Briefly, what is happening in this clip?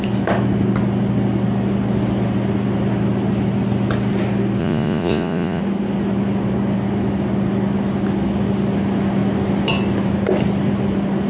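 A few light clinks and knocks as raw chicken pieces are laid on sliced vegetables in a stainless steel pot, over a steady low hum.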